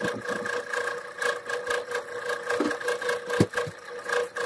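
Metal lathe turning a steel bar, a steady pitched whine of several tones with fast, irregular clicking over it.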